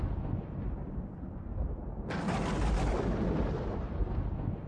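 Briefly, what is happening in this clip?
Two thunder cracks laid over horror title cards.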